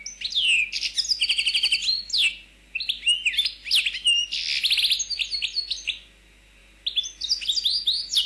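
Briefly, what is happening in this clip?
Mozambique serin (yellow-fronted canary) × canary hybrid singing.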